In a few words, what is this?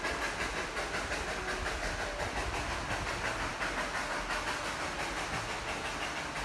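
steam whistle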